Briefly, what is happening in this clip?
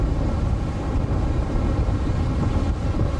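Wind buffeting the microphone with a heavy, steady low rumble.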